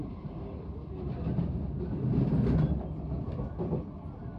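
C151A metro train running on the line, heard from inside the carriage: a steady rumble of wheels on rail that grows louder about two to three seconds in, with a few short knocks near the end.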